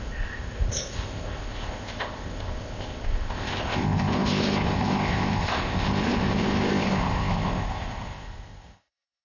The sound of a motorbike in the background.
Kerkira, Greece, 16 April 2019